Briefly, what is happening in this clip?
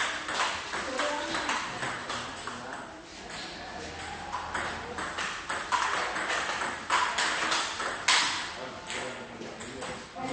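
Table tennis balls striking paddles and tables in ongoing rallies.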